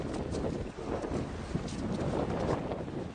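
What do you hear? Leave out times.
Heavy wind noise buffeting a camera microphone carried on a small dog's back, a continuous rumbling rush that swells and dips.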